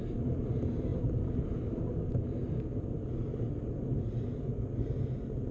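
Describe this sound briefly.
Steady, loud low rumble of wind buffeting the microphone during a mountain bike ride.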